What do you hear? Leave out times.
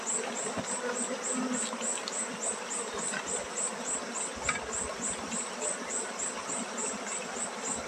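Honey bees buzzing around an opened log hive.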